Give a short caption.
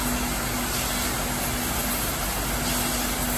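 An industrial stainless-steel basket washing machine running: a steady, even rush of noise with a low hum that drops out now and then.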